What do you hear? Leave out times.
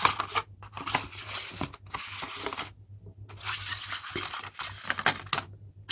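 Cardboard and paper packaging of a phone box being handled: irregular bursts of rustling and scraping as the inner packaging and paper inserts are slid and pulled out.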